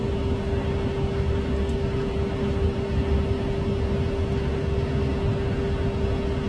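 Boeing Vertol 107 twin-turbine tandem-rotor helicopter lifting off and flying low: a loud, steady whine over the low beat of its two rotors.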